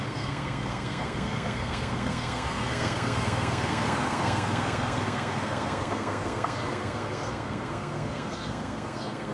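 Road traffic: a passing vehicle's engine and tyre noise, growing louder toward the middle and then fading, with faint short high chirps now and then.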